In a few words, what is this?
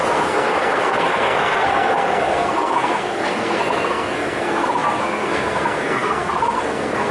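animal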